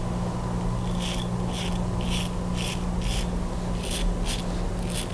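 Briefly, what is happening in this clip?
Soluna open-comb safety razor with a KAI blade scraping through lathered stubble on the neck and chin.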